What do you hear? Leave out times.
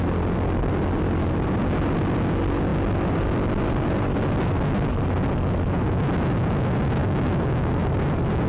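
Motorcycle engine running under heavy wind rush on a riding camera's microphone, loud and constant, with the engine note rising and falling through the bends.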